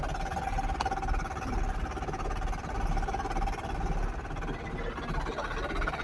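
Motor of a wooden outrigger fishing boat running steadily under way, with the rush of water along the hull.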